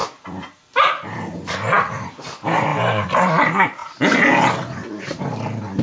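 A Eurohound puppy and a Nova Scotia Duck Tolling Retriever play-fighting, growling and barking in a string of short bursts about a second apart. It sounds fierce but is play.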